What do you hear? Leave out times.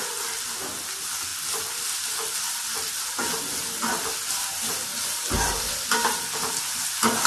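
Shredded cabbage, carrot and capsicum stir-frying in a non-stick wok with a steady sizzle.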